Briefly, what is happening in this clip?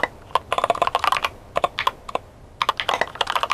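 Continuous typing on a custom mechanical keyboard: lubed Gateron Yellow linear switches on a KBD75 with an aluminium plate and Maxkey SA keycaps.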